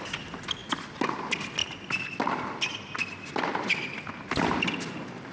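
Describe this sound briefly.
Tennis rally on a hard court.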